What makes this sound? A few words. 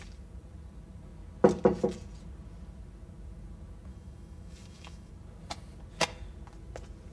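door knock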